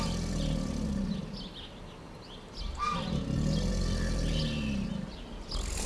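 American alligator bellowing: three long, deep rumbling bellows a few seconds apart, the last still going at the end.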